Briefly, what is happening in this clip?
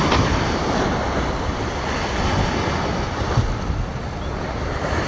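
Wind buffeting the microphone while cycling: a steady low rumble that swells and eases in gusts.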